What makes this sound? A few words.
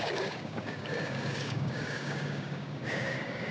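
fish splash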